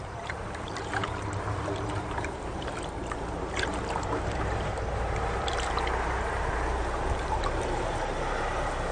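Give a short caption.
A hand squelching and sloshing flour in water in a steel bowl, working it into a smooth halwa batter. It is faint.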